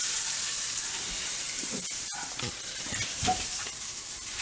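Food sizzling in a hot frying pan: a steady hiss that slowly fades. There are a couple of light knocks in the second half.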